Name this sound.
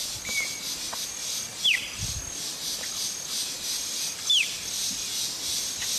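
insects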